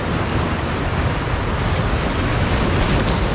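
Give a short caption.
Surf washing on the shore, with wind buffeting the microphone.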